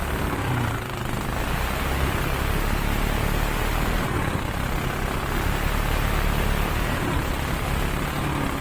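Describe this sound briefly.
Engine of a small fibreglass 'trứng vịt' speedboat running steadily at speed, driving the boat through water hyacinth.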